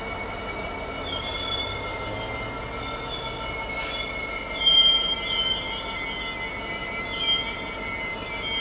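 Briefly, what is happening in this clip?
Freight train behind an EWS Class 66 diesel locomotive running slowly past, its wheels squealing on the rails in several steady high-pitched tones.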